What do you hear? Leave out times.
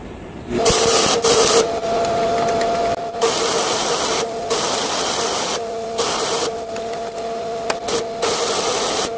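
Stick arc welding on steel.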